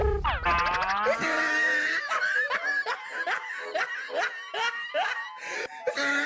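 Closing sting of a comedy show: a rising swoosh at the start, then a rapid run of high-pitched laughter, about three 'ha's a second.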